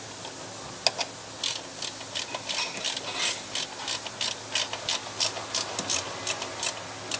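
Ratchet wrench clicking in quick, irregular runs of several clicks a second as the nuts on a coilover's upper strut mount are run down.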